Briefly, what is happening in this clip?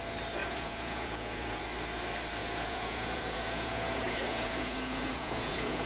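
Hitachi hydraulic excavator's diesel engine running under load as the bucket pushes against a small, firmly rooted oil palm, with repeated knocks and cracks from the trunk and the machine. The engine works hard because the palm's roots hold firm and resist being toppled.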